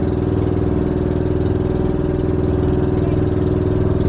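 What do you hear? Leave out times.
A fishing boat's engine running steadily at constant speed, with an even, unchanging pitch.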